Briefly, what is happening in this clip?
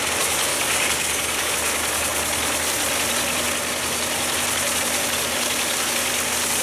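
Drum wood chipper with a 350 hp IVECO C87 diesel engine running steadily under load while chipping brush and branches.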